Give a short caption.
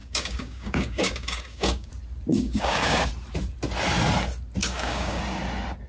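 Handling noise.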